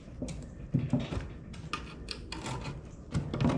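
Metal scraping, clinking and knocking as a tool and hand work at the oil pan of an upside-down Chevy 283 small-block V8, trying to free it from the block. The knocks are scattered at first, then come quicker and louder near the end.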